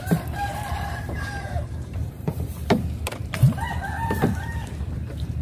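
Roosters crowing: two long crows, the second a little higher in pitch, over a low rumble and a few short knocks.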